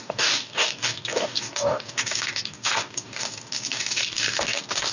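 Plastic shrink wrap being torn and peeled off a Steelbook disc case: irregular crinkling and crackling, with a louder crackle near the end.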